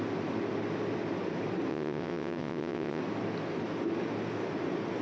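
Steady room hiss with faint strokes of a marker writing on a whiteboard.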